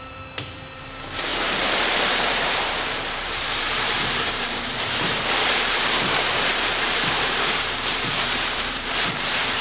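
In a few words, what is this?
screw feeder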